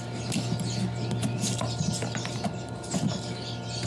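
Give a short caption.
Slime being squeezed, stretched and pressed by hand, giving irregular sticky clicks and pops.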